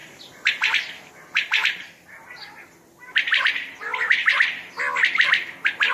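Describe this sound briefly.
Common quail calling over and over: short, sharp, high calls in quick groups of several notes each.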